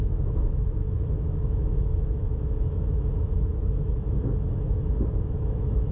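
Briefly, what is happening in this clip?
Cabin sound of an S-Bahn electric train running along the track: a steady low rumble of the wheels and running gear with a constant motor whine held at one pitch.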